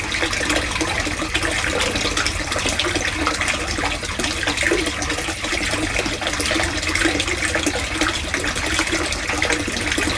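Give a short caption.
Steady running and splashing water in a plastic koi tub, even and unbroken.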